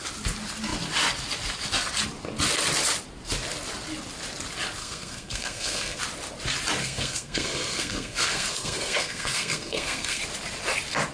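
Plastic cling film crinkling and rustling in irregular bursts as hands roll fish fillets up in it tightly on a wooden cutting board.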